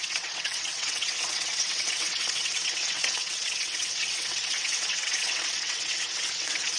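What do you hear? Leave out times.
Fish pieces frying in hot oil in a kadhai (Indian wok).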